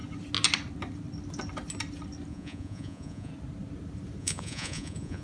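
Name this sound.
cat playing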